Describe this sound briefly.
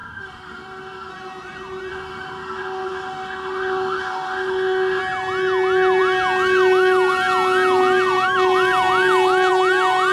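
Ambulance siren approaching, a slow rising-and-falling wail with a rapid yelp over it, growing steadily louder.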